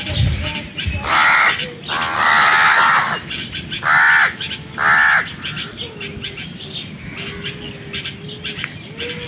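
A flock of house crows cawing: four loud caws in the first six seconds or so, the second one drawn out longer, then only softer, scattered calling from the other crows.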